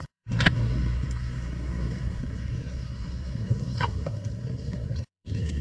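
Steady low rumble of wind buffeting the microphone, with a few light clinks of metal cookware and utensils. The sound cuts out for a moment twice.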